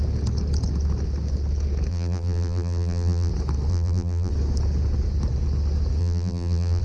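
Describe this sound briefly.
Steady wind rumble on the microphone of a camera riding through heavy rain, over the hiss of tyres on the wet road, with scattered light taps of raindrops hitting the camera.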